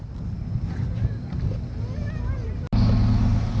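Low outdoor rumble with faint distant voices, then an abrupt cut about three seconds in to a loud, steady low engine hum from a shuttle bus idling close by.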